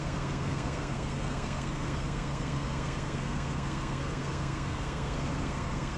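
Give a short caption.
Light helicopter in cruising flight, heard from inside the cabin: the engine and rotors make a steady low hum over a constant rush of noise, unchanging throughout.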